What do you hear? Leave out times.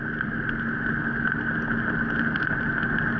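Underwater ambience picked up by a GoPro camera while snorkeling over a reef.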